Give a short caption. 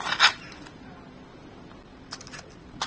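A metal spoon scraping and scooping a gritty mix of soil, sand and perlite out of a plastic tray and tipping it into a clear plastic cup.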